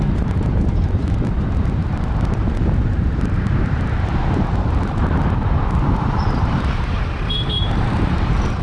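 Road noise from a moving vehicle in traffic: a steady rumble of tyres and engine with wind buffeting the microphone.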